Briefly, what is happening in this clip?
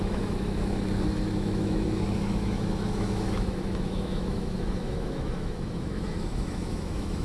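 Motorcycle engine running steadily at cruising speed, its pitch rising and falling slightly with the throttle, under a constant rush of wind and road noise.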